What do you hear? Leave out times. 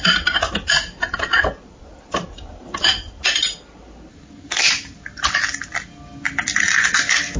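Kitchen prep handling sounds: irregular clicks, knocks and short rustles.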